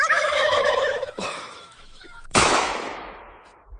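Turkey gobbling for about a second, then a single gunshot about two and a half seconds in that dies away over a second or so.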